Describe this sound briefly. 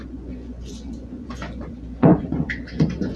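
Plastic sprinkle container being handled and shaken.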